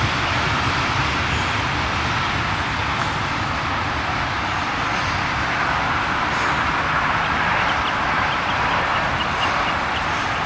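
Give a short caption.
The last hopper cars of a loaded coal train rolling away on the rails: a steady rumble and rail noise that slowly fades as the train recedes.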